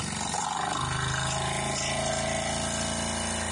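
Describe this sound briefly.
Mamod toy steam traction engine.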